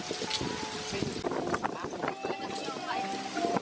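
People chatting indistinctly in the background, with voices coming and going over a steady outdoor noise.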